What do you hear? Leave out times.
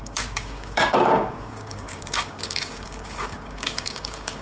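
Knife cutting and plastic shrink-wrap being peeled off a small cardboard card box: a few sharp clicks and crinkles.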